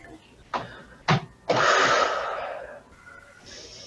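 A woman breathing hard through an overhead triceps extension: two short sharp sounds in the first second and a half, then one long breathy exhale lasting about a second, and a faint breath near the end.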